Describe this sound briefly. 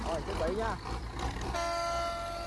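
Belarus tractor diesel engines running under load as one tractor, chained to another, tows a loaded cassava wagon up out of muddy ruts.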